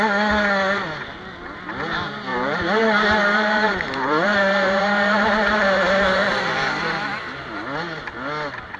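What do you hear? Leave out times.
Motocross bike engine heard close up from on board, revving hard as it accelerates and dropping in pitch when the throttle is shut, several times over.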